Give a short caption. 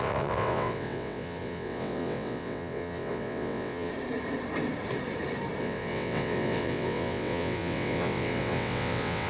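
Steam locomotive on the move, heard from aboard.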